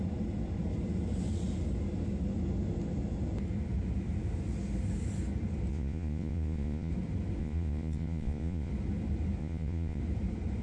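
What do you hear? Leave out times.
Jet airliner cabin noise on the ground before take-off.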